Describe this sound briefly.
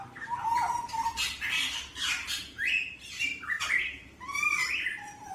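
Caged hooded butcherbird (jagal Papua) singing busily: a long run of short, varied chattering and whistled notes, broken by brief pauses.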